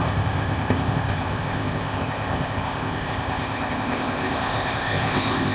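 Liebherr R 976 crawler excavator's diesel engine running steadily under load while digging, a constant low drone with a fainter higher whine joining in during the second half.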